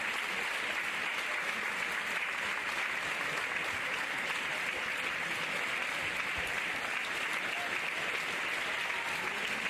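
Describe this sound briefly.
Theatre audience applauding: dense, steady clapping that holds at the same level throughout.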